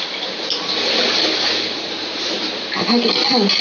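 Metal spoon stirring a drink in a ceramic cup, giving a few faint clinks over a steady hiss, heard as played back through a screen's speaker. A voice starts speaking near the end.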